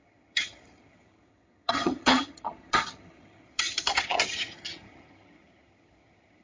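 Hard objects clinking and clattering: a single sharp click about half a second in, then two quick flurries of knocks and clinks a couple of seconds apart.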